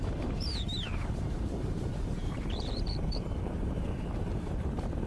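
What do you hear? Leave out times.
Wind buffeting the microphone: a steady low rumble while the camera moves in the open.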